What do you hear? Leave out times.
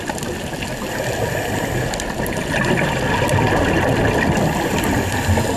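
Underwater sound of a scuba diver's breathing.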